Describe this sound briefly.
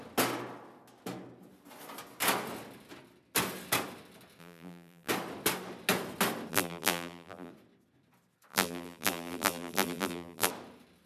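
Mallet blows on sheet-metal floor pans being seated in a truck cab floor.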